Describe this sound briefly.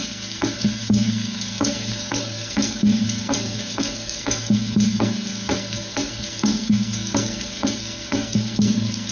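Soundtrack percussion.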